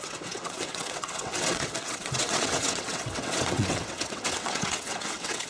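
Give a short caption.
Clear plastic zip bag of dried horse-lung treats crinkling and rustling irregularly as two Dalmatian puppies nose and paw at it, trying to get it open.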